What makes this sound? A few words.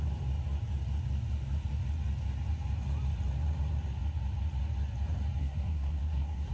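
car engine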